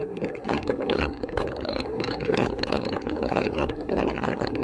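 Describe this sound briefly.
Mountain bike riding along a snowy trail.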